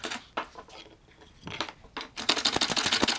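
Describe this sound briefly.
Old Stanley No. 78 cast-iron rabbet plane shaving down the cheek of a wooden tenon.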